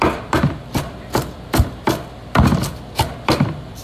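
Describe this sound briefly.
Kitchen knife chopping fresh spinach on a wooden cutting board.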